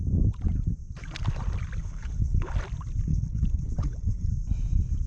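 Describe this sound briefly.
Muddy water sloshing and lapping around people wading chest-deep, with irregular splashes as one moves low in the water, and wind buffeting the microphone.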